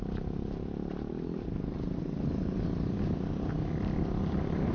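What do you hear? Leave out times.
Motor vehicles passing on a street over a steady low rumble.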